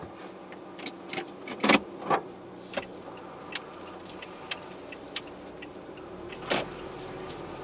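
Inside a slowly moving car: a steady low running hum sets in suddenly just after the start, with a run of sharp clicks and knocks over it, the loudest about one and a half seconds in and another near the end.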